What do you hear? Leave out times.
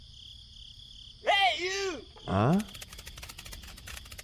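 Crickets chirping steadily.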